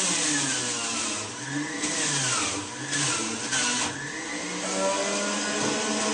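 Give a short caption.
Electric centrifugal juicer motor running with a steady high pitch.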